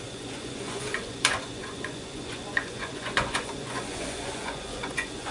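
Scattered small clicks and rustles of plastic power-supply connectors and their wires being handled and fitted onto a computer motherboard, over a steady faint hiss.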